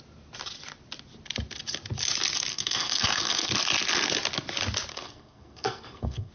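Foil wrapper of a Panini Mosaic football card pack being torn open and crinkled by hand. The crackling is loudest in the middle few seconds, then fades to a few small rustles.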